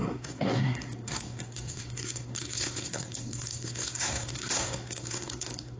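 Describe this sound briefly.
A 2018 Bowman baseball card pack's foil wrapper crinkling as it is torn open by hand.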